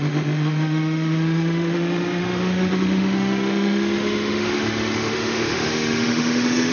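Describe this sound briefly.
Pro stock pulling tractor's turbocharged diesel engine at full power pulling a weight transfer sled.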